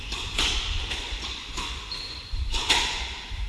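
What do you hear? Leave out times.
Squash rally on a wooden court.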